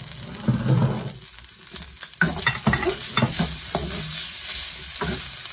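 Chicken strips sizzling in a hot wok while a wooden spoon stirs and scrapes them. From about two seconds in, the spoon knocks against the pan in a quick, uneven run of clicks over the steady sizzle.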